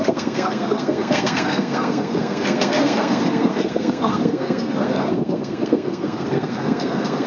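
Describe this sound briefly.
Vintage electric tram running along street rails, heard from inside the car near the driver's controls: a steady rolling rumble with clicks and rattles from the car body, with people's voices underneath.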